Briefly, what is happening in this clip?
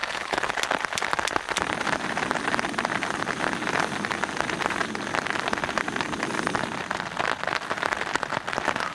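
Steady rain falling: a dense, even patter of drops on the tent fly and the grass around it.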